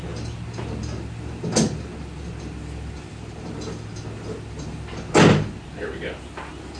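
A plastic GoPro mount knocking against a kayak's accessory track as it is fitted: a small click about one and a half seconds in, then a sharp, loud knock about five seconds in, over a steady low hum.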